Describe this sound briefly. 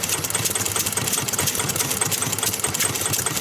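Vintage Yanmar A3 single-cylinder diesel engine running steadily, with a fast, even knocking beat.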